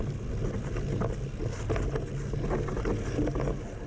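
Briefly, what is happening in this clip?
Mountain bike riding fast down a rough dirt trail. A steady wind rumble on the camera microphone mixes with the rattle and knocks of the bike over bumps.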